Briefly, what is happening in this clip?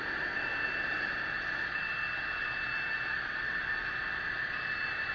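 Märklin mSD3 sound decoder in a BR 218 model locomotive playing the diesel engine running sound through the model's small speaker, a steady, tinny, noisy drone.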